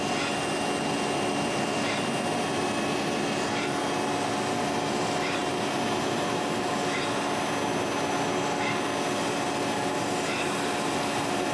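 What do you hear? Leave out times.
Cam grinding machine regrinding the three-lobe fuel pump lobe of a GM Gen 5 L8T camshaft under flowing coolant.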